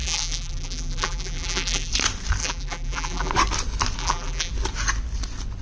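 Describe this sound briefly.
Plastic bubble-wrap bag crinkling and being pulled and torn open by hand.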